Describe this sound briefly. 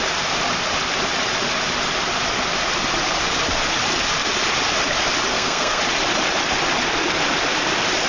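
A small waterfall pouring down a rock face and splashing over the rocks of its stream.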